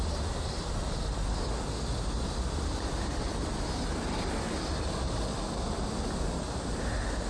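Wind buffeting the microphone: a steady low rumble with no distinct events.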